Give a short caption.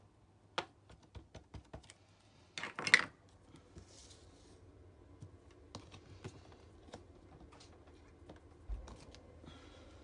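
Light taps and clicks of an ink pad being dabbed onto a rubber stamp and the stamp pressed onto paper.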